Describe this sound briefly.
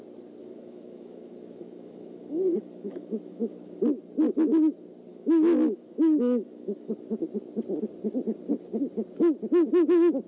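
Great horned owls calling.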